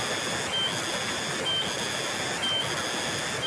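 Steady rushing of a fast-flowing, muddy river, with a short high-pitched chirp repeating about once a second.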